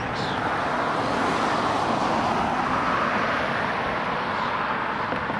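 Road traffic: a car passing on the road, its tyre and engine noise swelling to a peak in the middle and easing off near the end.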